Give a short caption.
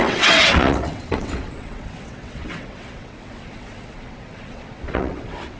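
Plastic and mesh clattering and scraping as a dryer lint screen and a small plastic lint bin with a swing lid are handled. There are two bursts of knocks and scrapes.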